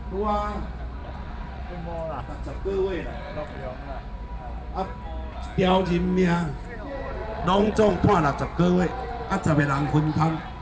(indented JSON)
{
  "title": "Taipei, Taiwan - protest",
  "date": "2014-03-22 23:17:00",
  "description": "Walking through the site in protest, People and students occupied the Legislature",
  "latitude": "25.04",
  "longitude": "121.52",
  "altitude": "11",
  "timezone": "Asia/Taipei"
}